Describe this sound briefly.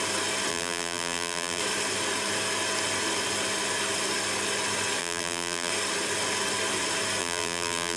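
Electric stand mixer running steadily at constant speed, its beater churning cake batter in a stainless steel bowl.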